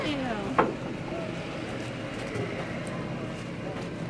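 A young child's high voice for under a second, cut by a single sharp knock, then steady outdoor background noise.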